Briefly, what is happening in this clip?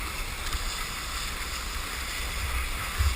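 Wind rumbling on an action camera's microphone while skiing downhill.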